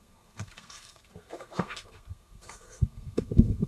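Hardcover books, cardboard and bubble wrap being handled in a packing box: soft rustling and small clicks, then a run of dull thumps in the last second as a book is set down on the stack.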